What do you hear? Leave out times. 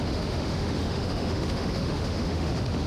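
Mooney single-engine piston airplane's engine and propeller running steadily, heard from outside at the tail with airflow rushing over the microphone.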